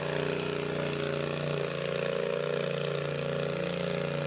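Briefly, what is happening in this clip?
Twin-cylinder engine of a 25 hp class pulling garden tractor running hard and steady under load as it drags a weight-transfer sled.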